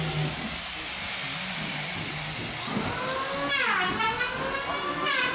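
Handheld electric power tools working wood: a steady hiss, with a motor whose pitch drops and recovers about three and a half seconds in and again near the end as it bites into the board.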